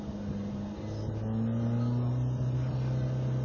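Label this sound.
car engine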